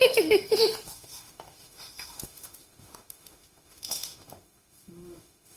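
A Pomsky puppy gives a high whining cry for about a second at the start, then scattered light clicks and taps of puppies' claws and paws scrabbling on a hardwood floor.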